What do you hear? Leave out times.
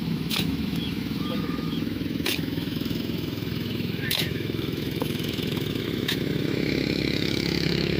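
Shovel digging into a sand pile and loading it into a donkey's jute saddlebag.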